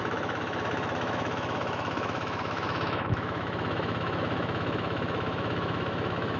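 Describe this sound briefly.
Two-wheel hand tractor's single-cylinder diesel engine running steadily.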